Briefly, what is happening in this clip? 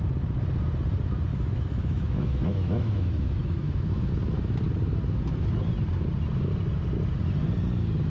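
Motorcycle engines running steadily.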